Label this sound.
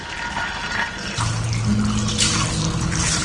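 frying food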